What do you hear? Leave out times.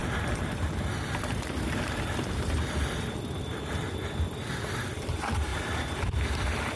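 Specialized Stumpjumper mountain bike rolling along a dirt singletrack: steady tyre noise over dirt and dry leaves.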